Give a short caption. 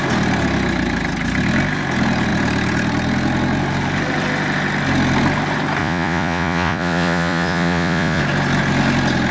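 Diesel engine of an earthmoving machine running under work.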